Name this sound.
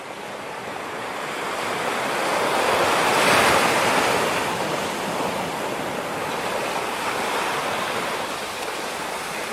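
water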